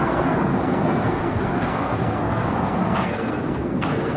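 Thunderstorm downpour: a steady rushing noise of heavy rain, with wind buffeting the microphone.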